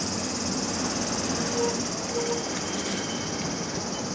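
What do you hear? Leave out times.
Insects calling in a steady, unbroken high-pitched drone.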